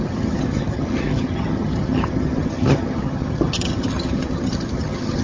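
Dogs moving about and playing, a low rustling of movement with a few short, light high-pitched clicks about four seconds in.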